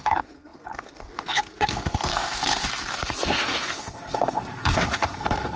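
Coconut palm fronds and flower spikes rustling and cracking as gloved hands grasp and pull them, with many sharp snaps.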